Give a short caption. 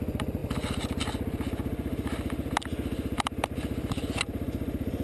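Dirt bike engine running steadily under way, with gravel crunching under the tyres.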